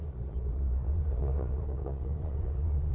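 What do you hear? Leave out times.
Electric commuter train running along the track, heard from inside a passenger car.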